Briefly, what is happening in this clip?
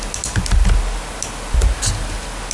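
Computer keyboard being typed on.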